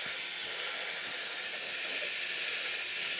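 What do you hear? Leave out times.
Head Kandy Travelista portable hair dryer running steadily, a high, airy hiss of blowing air as it dries damp hair.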